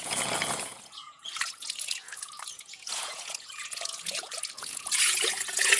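Water poured from a large metal pot into a small brass vessel, trickling and splashing as it overflows the rim, loudest about four and a half to five and a half seconds in.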